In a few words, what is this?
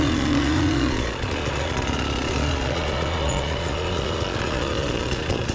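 dirt bike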